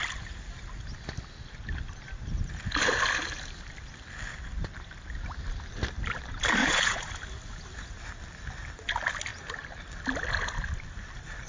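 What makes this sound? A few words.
fish splashing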